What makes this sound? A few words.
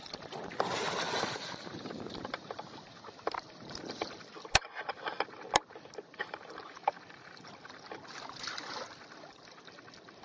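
water splashing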